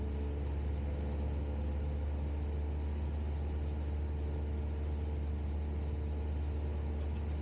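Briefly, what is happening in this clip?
Cessna 172's piston engine and propeller droning steadily, heard from inside the cabin.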